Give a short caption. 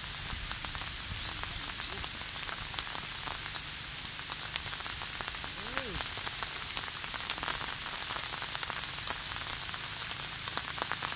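Steady rain falling, with scattered close drops ticking sharply.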